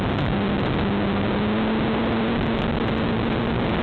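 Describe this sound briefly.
Loud, steady rush of air over a camera riding on a flying RC model glider.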